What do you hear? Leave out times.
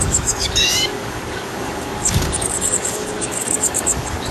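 Nestlings begging in the nest: bursts of rapid, high-pitched cheeps.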